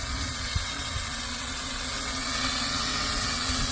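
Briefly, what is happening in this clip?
Small quadcopter drone's propellers whining in flight, the pitch wavering up and down as it manoeuvres.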